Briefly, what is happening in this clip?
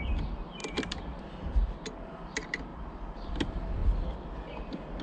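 Irregular small metallic clicks and taps of a half-inch wrench working the nuts on a boat battery's terminal clamps as they are snugged down.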